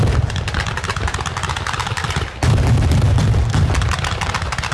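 Ground-level fireworks battery (batteria alla bolognese) firing a rapid, continuous string of bangs and crackles over a deep rumble, with a louder salvo starting about two and a half seconds in.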